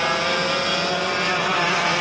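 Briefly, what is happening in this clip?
Several two-stroke racing kart engines running at high revs together, a buzzing whine whose pitch slowly climbs as they accelerate.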